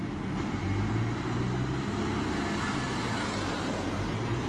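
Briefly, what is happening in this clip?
Heavy dump trucks' diesel engines running in road traffic.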